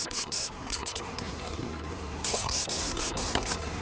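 Fishing boat's engine running at low speed with a steady low hum, overlaid by bursts of rasping, rushing noise, the longest lasting about a second from two and a half seconds in.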